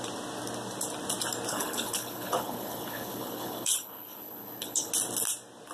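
King crab leg shell cracking and snapping as it is broken apart by hand: a scatter of sharp cracks, the loudest about four and five and a half seconds in.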